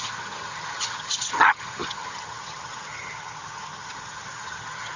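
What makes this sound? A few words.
dog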